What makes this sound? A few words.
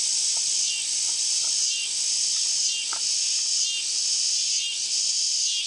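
insects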